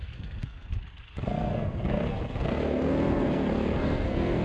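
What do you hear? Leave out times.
Enduro motorcycle engine being ridden, the revs rising and falling with the throttle.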